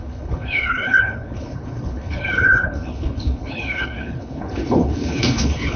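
A cat meowing three times, short wavering meows about a second and a half apart.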